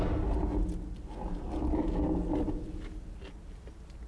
Windermere, Cumbria, UK - Hebridean sheep (rams) horns' clanging on their feeding trough
This is the sound of the black Hebridean sheep rams kept at Rayrigg Hall, eating hay out of their trough and clanging their horns on the metal as they do so. Hebridean sheep are small, hardy, and wild. They are one of the breeds closely related to the primitive, pre-domesticated wild sheep. Originally concentrated on St Kilda, (a Western archipelago 40 sea miles from Scotland's most westerly isles) The Black Hebridean sheep became a favourite park animal amongst the gentry of Cumbria, who favoured them for their hardiness and exotic, multi-horned appearance. Some of the rams appear to have six horns, and they are a beautiful, very dark brown/black colour. Their fleece is characterful and hardy, like the sheep. You can't record them whilst physically being present, as they are deeply suspicious of humans that aren't their shepherd, so to make this recording I buried my recorder in their hay.
10 August 2012